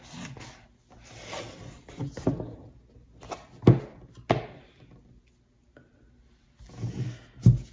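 An iPad in a folding cover case being handled: the cover rubs and rustles, with sharp clicks and knocks twice around three and a half to four and a half seconds in. The loudest knock comes near the end, as the iPad is set down flat on the table with the cover closed.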